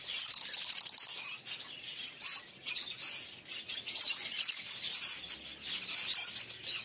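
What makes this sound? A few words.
budgerigar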